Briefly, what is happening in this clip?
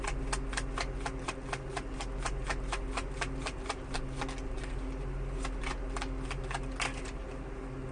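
Tarot cards being shuffled by hand.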